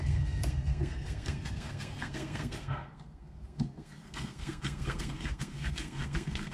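Hex screwdriver driving small screws into the new front differential casing of a 1/10 RC monster truck: light, irregular clicks and ticks of the tool and the parts being handled. A faint low hum under them stops about three seconds in.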